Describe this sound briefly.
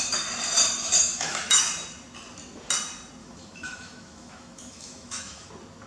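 Metal spoons clinking and scraping against ceramic plates and bowls as people eat.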